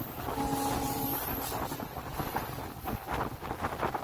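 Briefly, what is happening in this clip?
Express train running on the rails.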